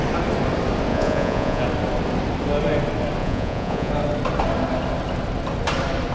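Gym room ambience: indistinct background voices with a few sharp clicks, the loudest about five and a half seconds in.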